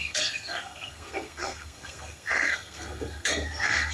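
Marker pen writing on a whiteboard: faint scratching strokes with short squeaks and a couple of small sharp taps.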